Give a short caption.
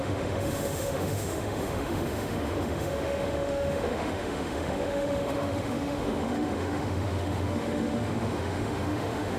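Tokyu 8500 series electric train running at speed, heard from inside the driver's cab: a steady traction motor whine over strong wind noise and rolling wheel noise.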